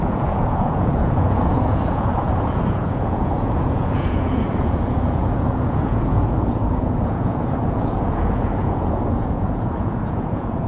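Wind buffeting an action camera's microphone: a steady, loud rumble with no pauses.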